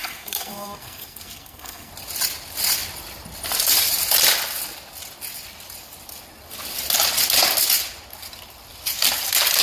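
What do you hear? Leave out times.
Armoured longsword sparring: irregular sharp clanks and clatters of swords striking steel plate armour and each other, in quick runs and single hits.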